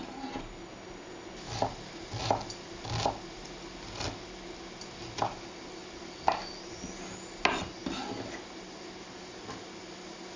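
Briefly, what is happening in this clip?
Kitchen knife chopping a red onion on a wooden cutting board: irregular knocks of the blade on the board, a dozen or so spread over the stretch, over a low steady hum.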